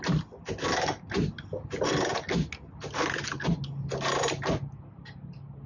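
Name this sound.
ratchet wrench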